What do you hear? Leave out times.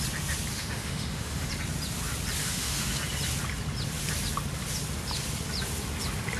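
Bird calls with ducks quacking.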